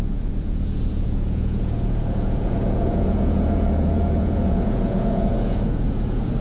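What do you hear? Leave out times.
Automatic drive-through car wash machinery running with a steady low rumble.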